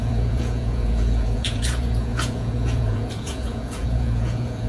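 Eating salad: scattered light clicks and crunches, about a dozen of them, over a steady low hum.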